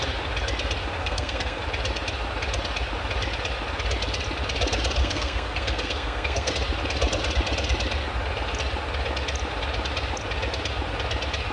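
British Rail Class 24 diesel locomotive's Sulzer engine running steadily at low power, with a dense clatter of small clanks and knocks from the locomotive and stock moving slowly at a station.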